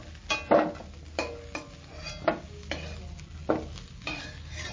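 Metal spatula scraping and clinking against a metal kadai as fried cauliflower florets are scooped out of hot mustard oil. There are about nine irregular scrapes, some ringing briefly, over a light sizzle.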